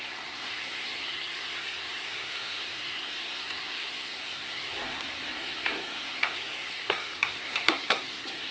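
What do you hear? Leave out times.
Gujiya pastries deep-frying in refined cooking oil in a kadhai over a low flame: a steady, gentle sizzle of bubbling oil.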